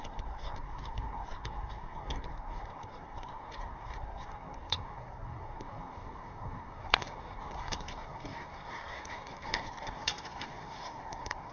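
Scattered clicks and knocks of hand work on a motorcycle: the seat's single screw being undone and the seat lifted off. Underneath runs a low rumble that dies away about two and a half seconds in.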